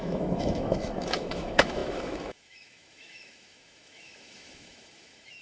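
Skateboard rolling over a hard floor, with a few clacks and one sharp knock about one and a half seconds in. It cuts off suddenly just before two and a half seconds in, leaving a quiet background with a few faint high chirps.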